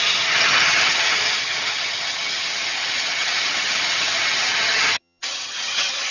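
Electric angle grinder with an abrasive disc grinding a steel knife blade: a steady, loud hissing grind over the motor's whine. It cuts out for a moment about five seconds in, then resumes.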